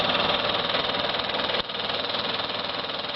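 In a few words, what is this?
mechanical noise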